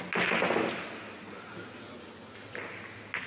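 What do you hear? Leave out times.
A carom billiards shot.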